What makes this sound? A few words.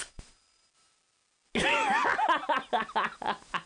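cat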